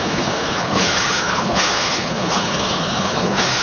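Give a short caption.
Matsuura Maxia CNC horizontal machining centre running.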